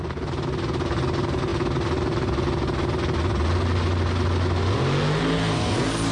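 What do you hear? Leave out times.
Turbocharged LS V8 drag-racing truck engine running loud.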